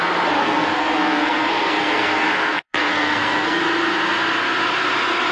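A steady mechanical drone like a running engine, with a few faint wavering tones over a hiss. The sound cuts out completely for a split second a little after two and a half seconds in.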